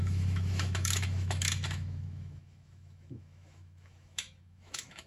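Sharp metal clicks from a torque wrench as 6 mm power-valve bolts on an Arctic Cat ZR 600 two-stroke engine are torqued to about 7 ft-lbs. A low steady hum underneath dies away about halfway through.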